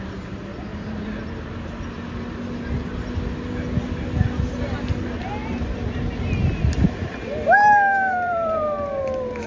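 A slow-moving parade fire engine passes with a steady low engine hum over crowd chatter. About seven seconds in, a loud siren starts suddenly and winds down slowly in pitch.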